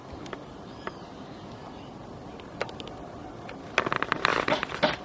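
Grass rustling and crackling right at the microphone, a few faint clicks at first, then a rapid, loud run of crackles from about two-thirds of the way in.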